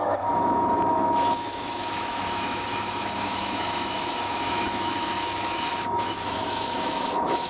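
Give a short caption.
Cordless drill spinning a sanding disc against a walnut-shell-and-resin cylinder turning on a wood lathe: a steady motor whine under a rough sanding hiss.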